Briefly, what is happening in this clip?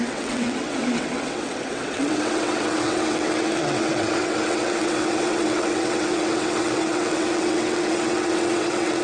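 Countertop blender blending a smoothie with ice.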